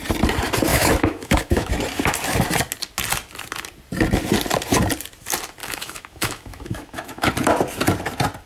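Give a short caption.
Foil-wrapped trading card packs crinkling as they are pulled from a cardboard retail box and handled, with irregular rustling and short clicks of packs and cardboard.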